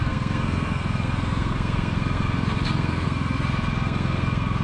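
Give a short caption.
An engine running steadily at one constant speed.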